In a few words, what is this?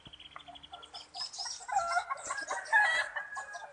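chicken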